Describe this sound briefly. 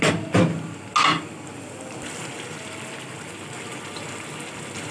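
Creamy chicken karahi gravy bubbling steadily in a pan on the stove.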